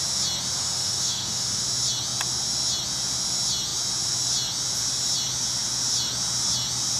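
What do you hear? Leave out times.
Neotibicen winnemanna cicada calling.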